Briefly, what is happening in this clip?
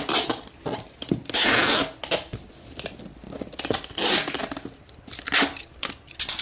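Packing tape being pulled off the roll and pressed onto a cardboard box: a series of loud rips of varying length.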